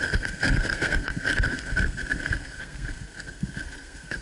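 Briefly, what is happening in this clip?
Footsteps and gear movement of a person moving through forest undergrowth, heard close up.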